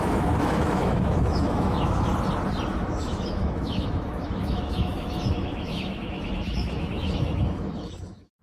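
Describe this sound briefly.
Low rumble of an aircraft passing overhead, slowly fading away.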